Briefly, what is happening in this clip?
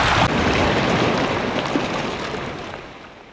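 Wind buffeting the microphone and water rushing past the hull and through the wake of a Volvo Ocean 65 racing yacht under sail.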